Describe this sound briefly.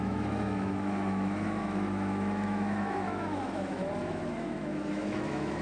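Iguana X100 amphibious boat's engine running steadily.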